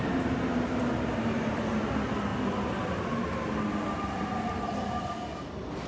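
Paris Métro Line 14 rubber-tyred train pulling in and braking to a stop. Its motors whine in several tones that fall steadily in pitch as it slows, over a running rumble, and the whine fades out near the end.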